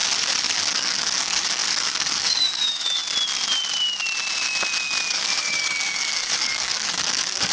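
Several ground fountain fireworks spraying sparks: a loud, steady, dense hiss full of fine crackling. From about two and a half seconds in, a thin whistle slides slowly down in pitch for about four seconds.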